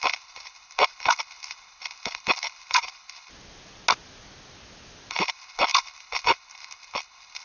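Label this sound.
mouse click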